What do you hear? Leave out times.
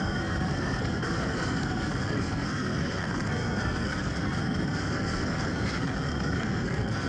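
Steady rush of wind, engine and tyre noise from a motorcycle cruising at road speed, heard through a camera mounted on the moving bike. The level holds even, with no gear changes or sudden sounds standing out.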